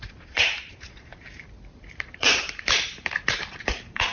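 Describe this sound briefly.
Scratchy scraping of pressed powder makeup being dug out of a compact and an eyeshadow palette, in short clusters of strokes with quiet gaps between.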